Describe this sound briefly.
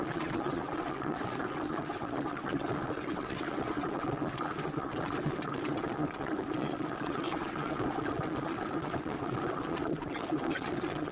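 Steady rush of wind and water passing a Santana 525 sailboat under sail.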